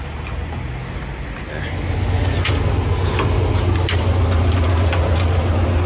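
A steady low machine hum that grows louder about two seconds in. Over it come footsteps, sharp clicks about every two-thirds of a second, and the clack of a glass door's metal push bar as the door is pushed open.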